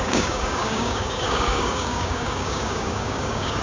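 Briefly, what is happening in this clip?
Honey bees buzzing steadily around their hive.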